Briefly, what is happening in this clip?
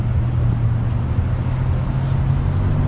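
City street traffic.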